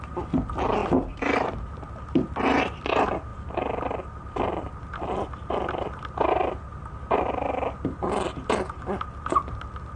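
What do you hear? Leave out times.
Maltese puppy growling in many short bursts while wrestling with a ceramic dish, with a few sharp clacks of the dish against the floor.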